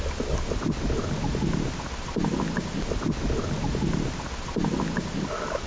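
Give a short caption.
Muffled underwater sound picked up through an action camera's housing: a low rumble with four short sharp clicks or knocks spread through it.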